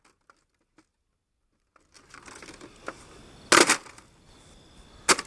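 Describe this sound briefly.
A wooden club with a heavy bolt through its head smashing a plastic printer: about a dozen sharp blows with plastic cracking and breaking.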